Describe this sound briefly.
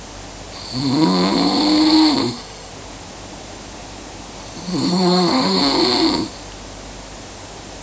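Snoring of a sleeper in deep, even breathing.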